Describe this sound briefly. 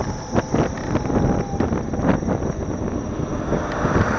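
Road and wind noise from riding a Gotway MSuper2 HS electric unicycle, with frequent small knocks from bumps in the pavement. A faint steady high whine runs underneath.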